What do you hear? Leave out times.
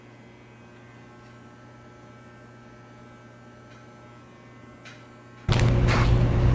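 Corded electric hair clippers running with a steady buzz as they taper short hair at the nape.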